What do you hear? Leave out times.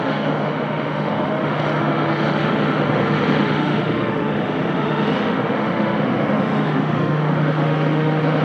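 Beech F33A Bonanza's six-cylinder piston engine and propeller running steadily.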